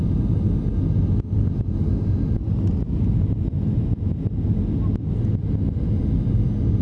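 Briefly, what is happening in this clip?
Steady airliner cabin noise in flight: a constant low rumble of engines and airflow, with a faint steady hum on top.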